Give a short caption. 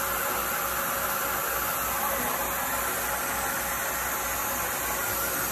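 CNC milling machine's end mill cutting an aluminum block, under the steady hiss of a mist coolant sprayer running on 20 psi of air.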